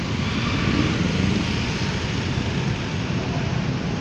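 BTS Skytrain running along the elevated viaduct, a steady rushing rumble over the hum of road traffic, swelling slightly about a second in.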